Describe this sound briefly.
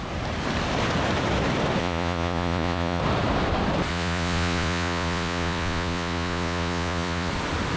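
Sea waves breaking on a sandy beach.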